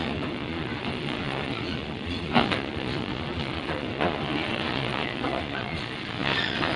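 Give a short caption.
Railway tank wagons of a long oil freight train rolling past.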